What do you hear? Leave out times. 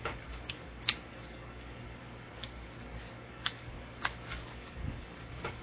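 Paper crafting handling sounds: scattered, irregular small clicks and taps as paper stickers and a card are picked up, moved and pressed down.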